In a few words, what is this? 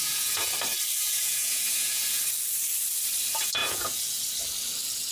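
frying butter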